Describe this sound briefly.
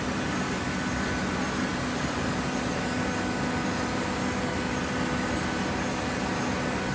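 Hydraulic horizontal baling press running: a steady mechanical hum with several fixed tones over an even hiss, unchanging throughout.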